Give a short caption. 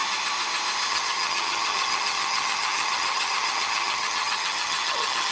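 Metal lathe running with a boring bar cutting inside a spinning steel workpiece: a steady machine sound with a steady whine from the cut.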